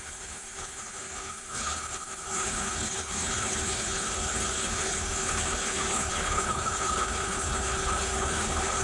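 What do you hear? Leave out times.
Band sawmill running steadily, its drive and band blade making a steady hum with a whine on top.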